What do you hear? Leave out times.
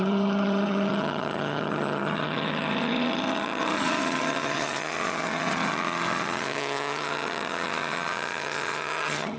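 Dodge Charger engine making a full-throttle pull on a chassis dyno.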